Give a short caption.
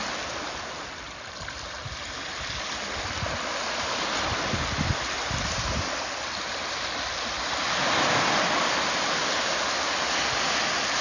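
Small waves washing up a sandy beach and drawing back.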